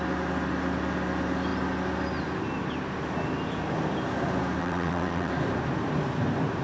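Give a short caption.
Rear-loader compactor garbage truck's diesel engine running steadily.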